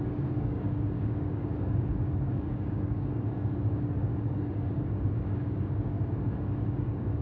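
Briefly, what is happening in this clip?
Steady car road noise at motorway speed heard from inside the cabin: a low drone of tyres and engine.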